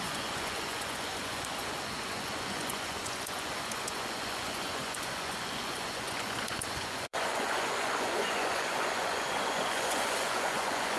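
Steady rushing of a flowing stream, with a few faint crackles from a campfire. Near the end come two short, low falling sounds.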